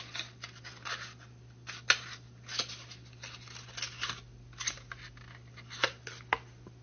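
Folded paper leaflet being unfolded and handled: a run of short, irregular paper crackles and rustles.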